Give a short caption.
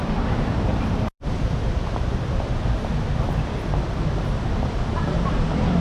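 Busy city street ambience: steady traffic noise from passing cars and buses, voices of passers-by, and a fountain splashing.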